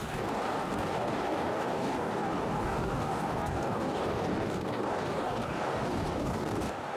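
Loud, steady rush of thunderstorm noise, wind and rain, easing slightly about six and a half seconds in.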